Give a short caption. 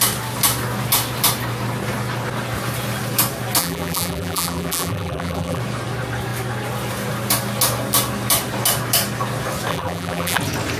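Deep-fryer oil sizzling over a steady kitchen hum.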